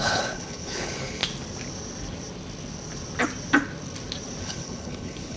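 Plastic water bottle being handled and drunk from: scattered crinkles and clicks of the thin plastic, two sharper ones about three seconds in, over a faint steady high-pitched whine.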